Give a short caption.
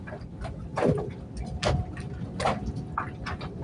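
Irregular light clicks and taps from fishing tackle being handled on a wooden platform, with a few louder knocks in between.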